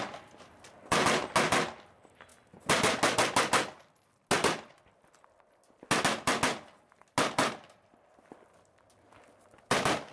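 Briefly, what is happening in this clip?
Rapid strings of gunshots from a competition shooter engaging targets on a three-gun stage. The shots come in quick clusters of several.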